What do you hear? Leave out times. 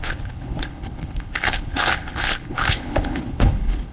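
Stickerless QiYi WuShuang 5x5 speed cube being turned and handled: irregular short plastic clacks and sliding sounds of the layers and pieces.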